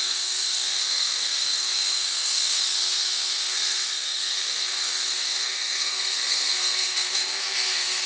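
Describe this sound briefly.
Metabo 4.5-inch angle grinder with a 60-grit cutoff wheel cutting through the steel can of an oil filter. The grinding is steady, with a constant whine running under it.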